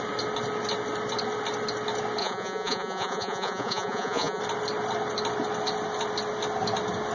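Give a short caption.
Several vintage mechanical clocks ticking together, their escapements giving a steady run of quick, overlapping ticks.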